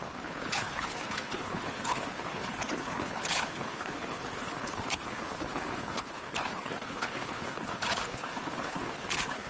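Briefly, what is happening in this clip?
Steady rain falling, with sharp, irregular drop ticks throughout.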